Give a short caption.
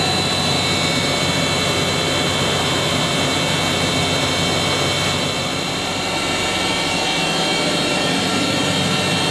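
Miele Automatic W 425 front-loading washing machine spinning its drum at high speed.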